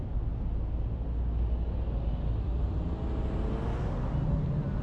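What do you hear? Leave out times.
City street traffic: cars passing across an intersection in front of a car stopped at a red light, over a steady low rumble.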